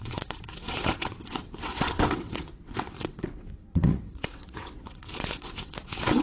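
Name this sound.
card pack wrapper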